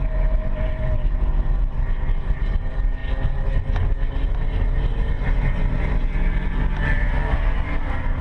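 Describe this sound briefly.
BMW M3 E92's V8 engine and road noise heard from inside the cabin, largely buried under a heavy low rumble and vibration picked up by a camera fixed to the seat. Faint engine tones rise and fall as the car drives on.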